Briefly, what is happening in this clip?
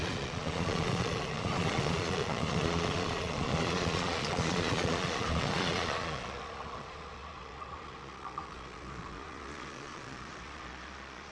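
Express train's passenger coaches rushing past at close range, the wheels clattering over the rail joints.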